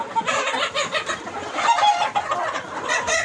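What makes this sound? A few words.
chicken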